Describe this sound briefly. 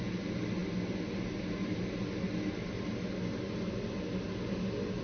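Steady low mechanical hum and whir of an electric motor-driven appliance.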